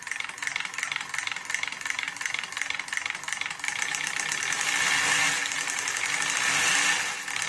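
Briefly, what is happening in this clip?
Eight JF-0530B 12 V solenoids of a 3D-printed model V8 firing in rapid sequence to turn a printed crankshaft and flywheel: a fast, dense clatter. It grows louder and eases back several times as the throttle pedal speeds it up and lets it slow.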